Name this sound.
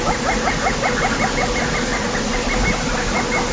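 insects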